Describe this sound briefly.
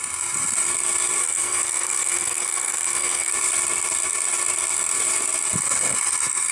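Small electric motor of a model truck's radio-controlled windscreen wiper mechanism whirring as it drives the wiper arm, with a few sharp clicks.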